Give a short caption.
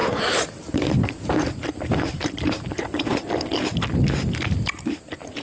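Close-up eating sounds of mutton biryani eaten by hand: fingers working through the rice, chewing and wet mouth noises made up of many small clicks.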